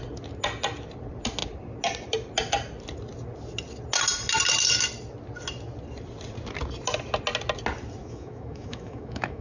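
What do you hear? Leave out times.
Small plastic toy fruits clicking and clattering as they are picked from a plastic bowl and dropped into the sections of a plastic sorting-pie tray.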